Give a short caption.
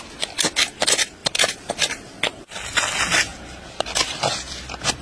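A metal rod tapping and scraping against wet gravel and rock, giving sharp clicks in quick runs.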